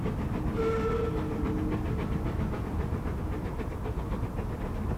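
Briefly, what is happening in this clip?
Narrow-gauge steam locomotive approaching, its running noise slowly growing louder.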